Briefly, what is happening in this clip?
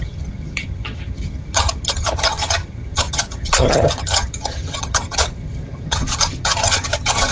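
A 3x3 speedcube being turned fast through a solve.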